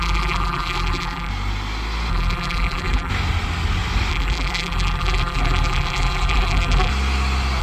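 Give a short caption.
Jaguar F-Pace SUV engine pulling the vehicle over rough dirt and gravel.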